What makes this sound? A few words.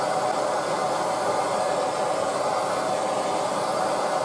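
torch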